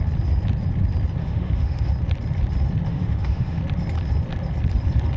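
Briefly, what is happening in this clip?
Bike-mounted ride along a paved road: steady wind rumble on the microphone with continual small rattling clicks and a thin, high, slightly wavering whine.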